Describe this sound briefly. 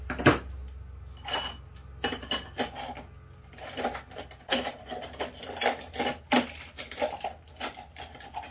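Metal tools and parts clinking and clattering as they are handled and set down, in irregular sharp clicks and knocks, over a low steady hum.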